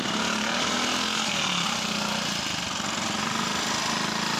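Velocette trials motorcycle's engine running close by under load, a rapid firing pulse whose pitch dips and rises as the rider works the throttle through the section.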